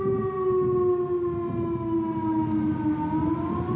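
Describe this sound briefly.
Federal Signal Modulator outdoor warning siren sounding a loud wail in its scheduled test.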